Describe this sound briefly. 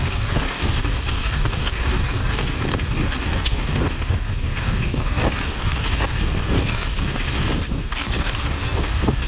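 Wind rushing over the camera microphone together with mountain bike tyres rolling down a rocky, slate-strewn trail, a steady loud rumble broken by frequent knocks and rattles from the bike hitting rocks.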